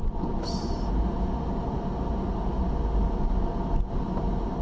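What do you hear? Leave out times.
Car engine and tyre noise heard from inside the cabin while driving.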